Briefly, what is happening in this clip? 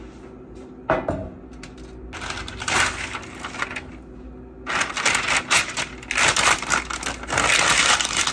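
Kitchen handling sounds: scattered light clicks and clinks, and three loud spells of crackly rustling like paper being handled.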